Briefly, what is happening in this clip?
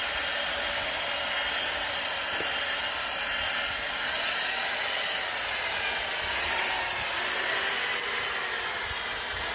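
Electric drill spinning a paddle mixer through a bucket of cement-modified asphalt patching mix.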